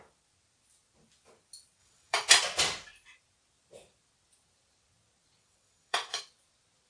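Plates and cutlery clinking and clattering as they are handled on a kitchen counter: a cluster of sharp clatters about two and a half seconds in, another near the end, and softer taps in between.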